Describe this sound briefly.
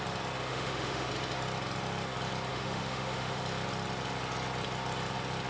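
Two-stroke chainsaw running at high throttle.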